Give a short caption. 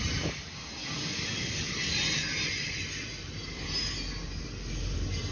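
Double-stack intermodal freight train's container-laden well cars rolling past at close range: a heavy low rumble of steel wheels on rail, with intermittent high-pitched wheel squeal.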